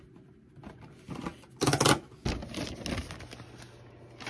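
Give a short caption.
Cardboard hair-dye kit box being handled and opened, and its folded paper instruction leaflet being unfolded, rustling and crinkling in several short bursts.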